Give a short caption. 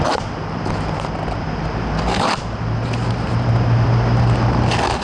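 A fixed-blade hunting knife slicing through double-thick corrugated cardboard in about four quick strokes, each a short, sharp rasp.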